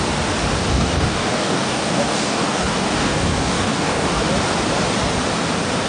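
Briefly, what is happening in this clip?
Steady rush of whitewater churning through a river rapid's standing wave.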